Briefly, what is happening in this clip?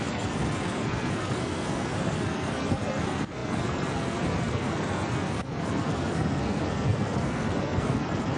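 Steady, loud rush of a silt-laden river in full flood churning past.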